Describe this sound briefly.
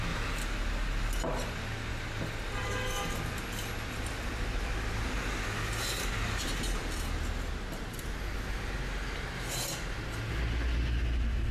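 Pencil scratching lines along a steel ruler on an unglazed fired-clay lamp box, with light clinks of the ruler against the clay.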